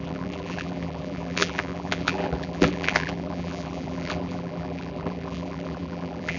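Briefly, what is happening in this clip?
Plastic clips of an ASUS Zenbook UX360C laptop's bottom case snapping loose as a pry tool is worked along the seam between cover and deck: about twenty sharp clicks and snaps, irregularly spaced, some in quick little clusters, over a steady low hiss.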